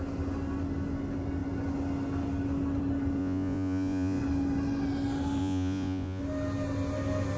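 iFlight Nazgul FPV quadcopter's motors and propellers buzzing with a steady hum. About six and a half seconds in, a second, higher set of motor tones comes in and the sound grows louder as the quad closes in.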